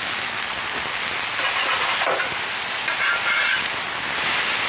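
Hash browns and smash burgers sizzling steadily on a Blackstone flat-top griddle. Metal spatulas scrape and clink on the steel surface a few times in the middle as the potatoes are turned.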